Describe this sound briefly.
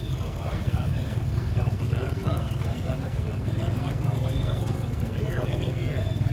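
Steady low engine rumble of road traffic under a crowd of people talking.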